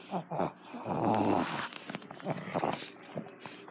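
A dog making a low, noisy sound lasting about half a second, a little over half a second in, among scattered short clicks and knocks.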